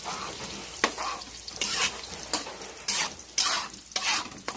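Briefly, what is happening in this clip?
Food being sautéed in a frying pan, a utensil clacking and scraping against the pan in quick irregular strokes over a sizzle.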